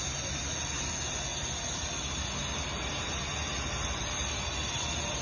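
Steady hissing roar of industrial plant equipment, loud and unbroken, with a low rumble under a bright hiss.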